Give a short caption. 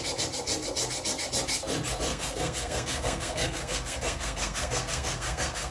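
Fast back-and-forth filing and sanding of a steel pipe wrench part by hand, a continuous rasping scrape made of rapid short strokes. The tone shifts abruptly a few times as the tool or the stroke changes, moving from a file to sandpaper.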